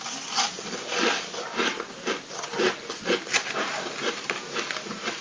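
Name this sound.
eating ice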